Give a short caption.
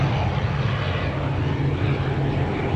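ATR 72-500F twin-turboprop freighter, its Pratt & Whitney PW127 engines and propellers passing on arrival.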